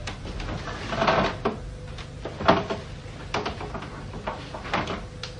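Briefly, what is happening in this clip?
A man's footsteps and his weight settling onto a bed.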